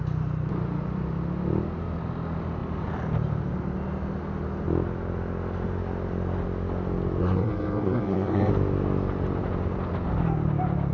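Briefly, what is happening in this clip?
Motor scooter engine running under way, its pitch rising and falling with the throttle several times, over steady wind and road noise.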